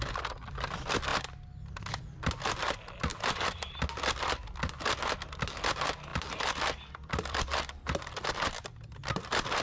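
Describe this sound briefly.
Nerf Elite Surgefire pump-action drum blaster being pumped and fired rapidly, with darts striking cans and targets.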